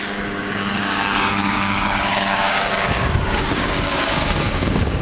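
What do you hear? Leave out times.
Low-flying gyrocopter's engine and pusher propeller droning overhead.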